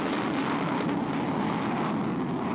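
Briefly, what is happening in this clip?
Panavia Tornado GR1's twin RB199 turbofan engines.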